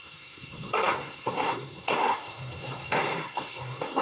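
Spatula stirring diced vegetables frying in ghee in a kadai: a faint sizzle under about six scrapes against the pan, the first about a second in.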